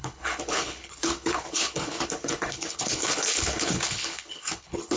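Foil booster packs being pulled from a clear plastic blister insert in a metal collector's tin: crinkling foil and rustling, clicking plastic, with a few sharper clicks in the first two seconds.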